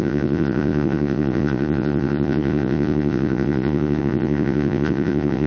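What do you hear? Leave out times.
An engine running steadily at an even speed: a continuous drone whose pitch holds level, neither revving up nor slowing.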